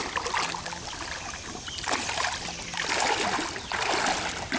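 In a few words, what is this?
water splashing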